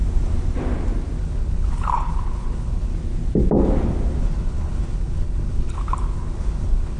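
Wine and water poured from small glass cruets into a chalice, with a few light ringing clinks and a soft knock about three and a half seconds in, the loudest sound, and another soft knock near the end.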